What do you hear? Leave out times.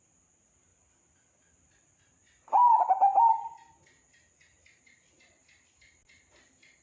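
Zebra dove (perkutut) cooing.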